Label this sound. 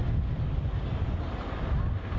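traffic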